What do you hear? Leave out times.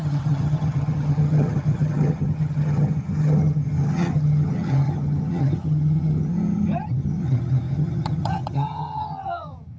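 Supercharged mini jet boat engine running and revving on a river.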